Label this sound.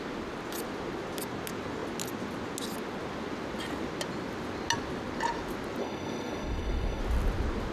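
cutlery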